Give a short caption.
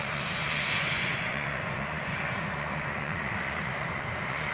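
Twin TF34 turbofan engines of A-10 Thunderbolt II jets running on the airfield: a steady rush of jet noise with a high whine that swells and fades as the aircraft move.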